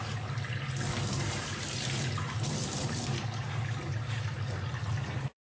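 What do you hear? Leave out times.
Tap water running from a faucet into a stainless steel sink, splashing off a baby chimpanzee's hands and body, over a steady low hum.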